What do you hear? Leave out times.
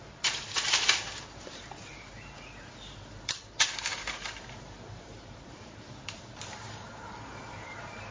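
Metal spoon stirring and scraping thick cake batter in a glass bowl, with a few sharp clinks of the spoon against the glass, over a steady low hum.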